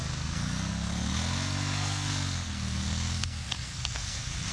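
Side-by-side UTV engine revving up under load as it drags a fallen tree by a tow strap, holding the revs for about two seconds, then dropping back with a couple of sharp cracks.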